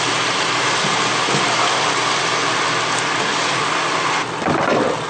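Steady sizzling hiss of chicken and vegetables cooking in hot pans, with a few light clicks, then a brief louder scrape of the serving utensils against the pot near the end.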